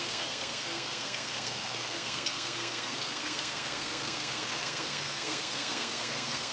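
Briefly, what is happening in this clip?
Steady rain falling on a cobblestone street, an even hiss with scattered drop ticks.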